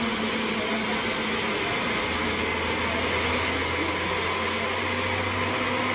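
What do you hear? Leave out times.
Steady turbine whine and rush of AH-64 Apache helicopters running on deck.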